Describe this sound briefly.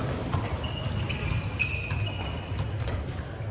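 Badminton doubles rally: repeated sharp racket-on-shuttlecock hits and short squeaks of sneakers on the wooden sports-hall floor, with more hits and squeaks from neighbouring courts.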